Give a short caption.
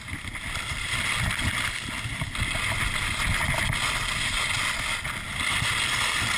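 Wind rushing over a ski-mounted or worn camera's microphone and skis scraping over packed snow on a fast downhill run. The noise swells and fades irregularly.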